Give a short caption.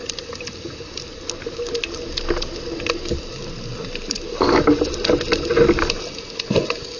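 Underwater sound picked up by an action camera in its waterproof housing.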